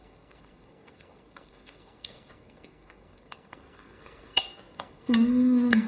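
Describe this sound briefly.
Close-miked chewing of a soft Olivier-style salad, with small mouth and cutlery clicks.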